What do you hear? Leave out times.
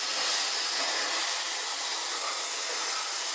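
Mr. Butler home soda maker carbonating water.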